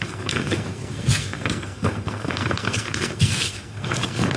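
Clear plastic sheet crinkling and rustling in irregular swishes as gloved hands press and knead a sticky mix of plastic binder and Bengal-fire powder beneath it.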